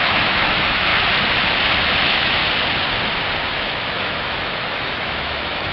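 Ocean surf breaking on a beach, a steady rushing noise that is loudest in the first couple of seconds and eases a little after.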